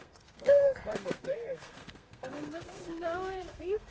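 Indistinct voices of other people talking, with no clear words.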